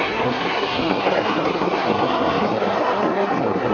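Red Arrows formation of BAE Hawk jets passing: a loud, steady jet roar with a faint whine that falls in pitch as they go by, and wind on the microphone.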